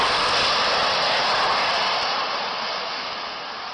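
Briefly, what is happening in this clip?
Southern Railway N15 'King Arthur' class 4-6-0 steam locomotive 30777 Sir Lamiel passing through with its train.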